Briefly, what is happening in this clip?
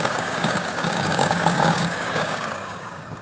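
Electric hand mixer running, its twin beaters creaming butter and sugar in a glass bowl.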